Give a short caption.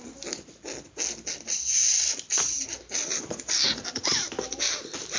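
Close, irregular rustling and scratching with sharp clicks, from a small puppy being held and shifting about against clothing near the microphone.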